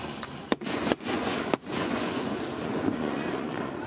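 Fireworks going off: about eight sharp, uneven bangs, most of them in the first two seconds, over a continuous noisy crackle. Near the end comes a close pair of bangs as a canister shell is fired from its mortar tube.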